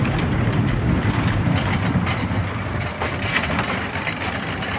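Thunderhawk wooden roller coaster train rolling along its track: a steady rumble of wheels on the rails that eases off after about three seconds, with a sharp click about three and a half seconds in.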